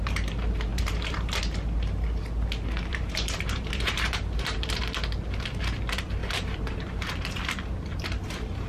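Small plastic snack wrapper crinkling and crackling in the hands as it is opened and handled, a scatter of short crisp clicks.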